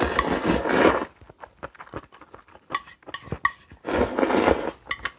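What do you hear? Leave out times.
Close-miked eating of noodles and kimchi.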